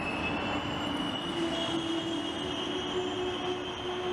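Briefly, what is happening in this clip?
Israel Railways double-deck passenger train rolling past along the platform.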